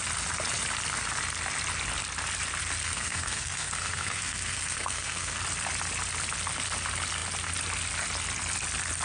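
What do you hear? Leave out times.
Red snapper pieces frying in hot oil in a pan: a steady sizzle with scattered crackles and pops.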